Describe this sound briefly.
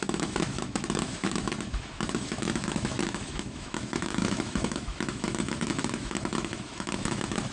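Daytime fireworks display: a dense, unbroken barrage of rapid bangs and crackling from aerial shells bursting in coloured smoke.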